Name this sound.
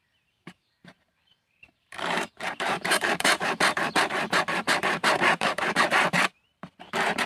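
blade sawing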